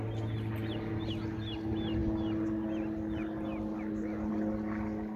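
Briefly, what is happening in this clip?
Small birds chirping in a quick, repeated series of short high calls over a steady low engine hum.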